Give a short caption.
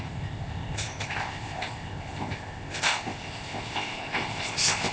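A short train of diesel-hydraulic shunting locomotives and two open gondola wagons passes close by. Diesel engine running, with repeated sharp metallic clicks and clanks from wheels and couplings over the rail joints.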